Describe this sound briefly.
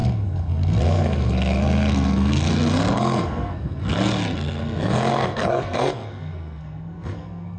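Monster truck engine revving again and again, its pitch climbing and falling in repeated swells with brief dips between.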